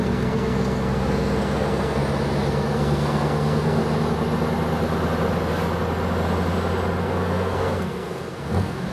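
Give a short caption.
Scania R 500 V8 diesel engine with open exhaust pipes pulling the truck up through the gears, heard from the cab. The engine note holds steady in each gear and drops away briefly at four gear changes, with a short click at two of them.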